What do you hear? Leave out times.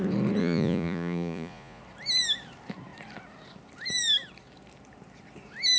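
Newborn kitten mewing.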